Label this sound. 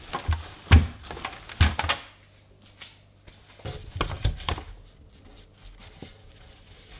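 wire brush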